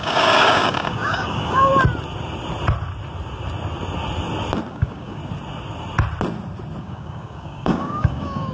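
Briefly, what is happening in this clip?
Aerial fireworks going off: a string of sharp bangs at irregular intervals, some in quick pairs, with a few longer stretches of hissing noise in between.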